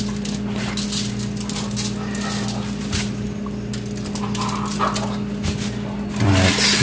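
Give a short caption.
Plastic seasoning shaker shaken over raw meatloaves, the dry rub rattling in faint scattered bursts over a steady low hum.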